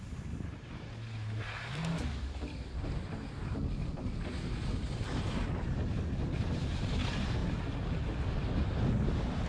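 Wind buffeting a skier's camera microphone at speed, a heavy rumble that grows louder as the skier picks up speed. Skis scrape across the snow in hissing swells a few times as the skier carves turns.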